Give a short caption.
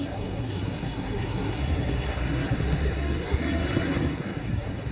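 Road traffic: a steady rumble of motor vehicle engines.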